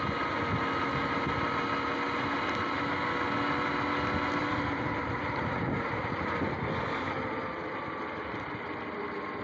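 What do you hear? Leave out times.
Sur-Ron X electric dirt bike's motor and chain drive whining at speed, with tyres hissing on wet pavement.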